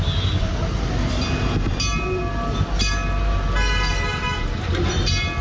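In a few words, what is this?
vehicle horn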